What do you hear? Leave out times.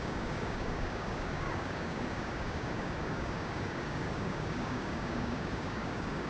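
Steady urban ambience of road traffic noise, an even wash of sound with no single event standing out.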